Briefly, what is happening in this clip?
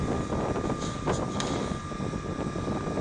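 Fire engine's engine and pump running steadily at raised revs, pumping water to the hose line, with a steady whine above the running noise.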